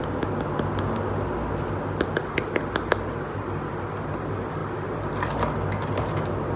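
Small plastic toy dishes, a toy plate and pizza slice, being handled: light clicks and taps in two short flurries, over a steady low hum.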